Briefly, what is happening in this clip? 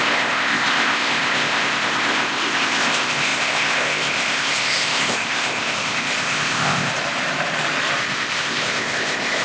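Tri-ang model trains running on the layout's steel track, a steady, unbroken noise of small electric motors and wheels on the rails.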